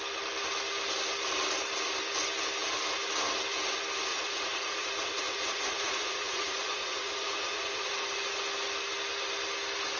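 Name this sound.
wood lathe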